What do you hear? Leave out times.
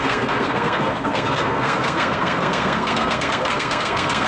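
Roller coaster train running along its track: a loud, steady rattle and rumble with dense clicking from the wheels and a steady whine.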